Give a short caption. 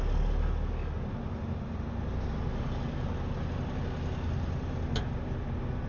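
A large truck engine idling steadily.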